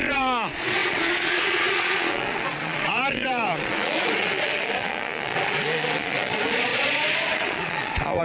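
Drift car engines running and revving on track, with pitch rising and falling over a steady hiss of tyre and track noise.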